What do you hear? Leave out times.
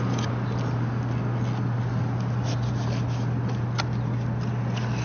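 Cardboard rustling and light clicks as a headlight bulb box is opened and the bulb in its cardboard insert is slid out, over a steady low hum.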